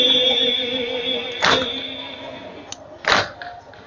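A crowd of mourners beating their chests in unison (matam): three loud slaps about a second and a half apart, keeping the beat of the lament. A held sung note from the lament fades away over the first couple of seconds.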